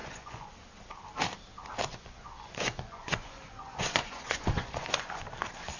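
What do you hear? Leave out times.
Packing tape and corrugated paper wrapping being cut and torn off a cardboard box by hand: irregular tearing, crinkling and scraping, with sharp strokes now and then.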